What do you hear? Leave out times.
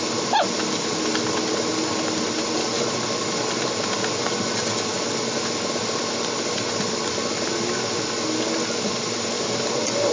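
Soft chewing and slurping of pad thai rice noodles eaten with chopsticks, over a faint steady hum. A few short, louder mouth sounds stand out.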